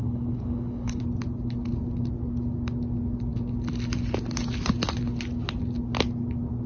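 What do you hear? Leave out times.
Small clear plastic bags of diamond-painting drills crinkling and rustling as they are handled, in scattered short bursts with small clicks, over a steady low hum.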